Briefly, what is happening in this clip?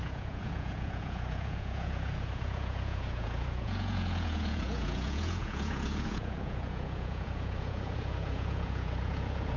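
Old jeep engines running as the vehicles drive through a shallow flooded stream crossing.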